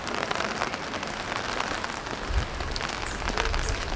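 Steady rain falling, an even hiss full of small drop ticks, with a low rumble about halfway through.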